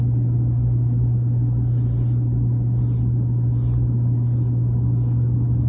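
A steady low hum, with a few faint soft rustles of wool yarn being drawn through crocheted stitches by a tapestry needle.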